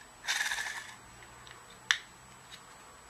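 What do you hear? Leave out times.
Plastic parts of a 3D-printed PLA air motor being handled and turned over in the hands: several short bursts of scraping and rattling.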